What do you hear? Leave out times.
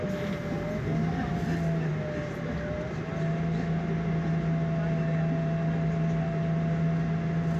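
Inside a MAN Lion's Classic city bus standing still, its MAN E2876 CNG straight-six idling with a steady low hum under a steady high whine.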